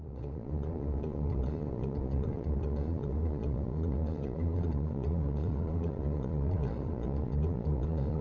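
Steady low rumble of road noise inside a moving car, fading in at the start, with a faint regular ticking over it.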